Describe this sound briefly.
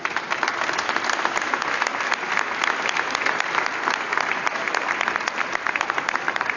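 Crowd applauding.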